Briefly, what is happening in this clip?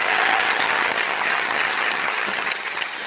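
Congregation applauding.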